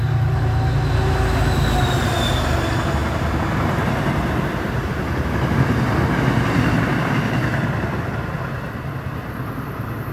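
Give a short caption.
An MBTA commuter rail train, hauled by a diesel locomotive, approaching and passing.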